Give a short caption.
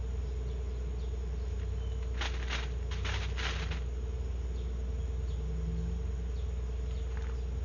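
Steady insect chorus: a continuous high-pitched whine with a lower steady buzz beneath it, over a constant low rumble.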